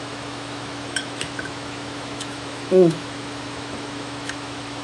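A person eating chicken wings: a few small sharp clicks and smacks from mouth, fork and fingers at the food, and one short low "mm" from the eater about three seconds in. A faint steady hum runs underneath.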